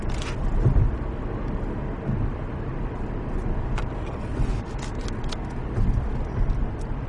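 Steady low rumble and hiss of background noise inside a car, with a few faint short clicks in the second half.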